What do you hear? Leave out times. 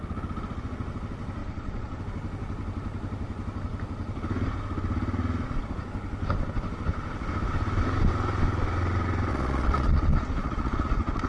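Honda XR650L's single-cylinder four-stroke engine running steadily under way on a dirt trail, with a few sharp knocks as the bike jolts over the rutted, muddy track.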